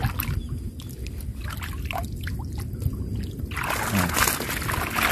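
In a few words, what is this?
water pouring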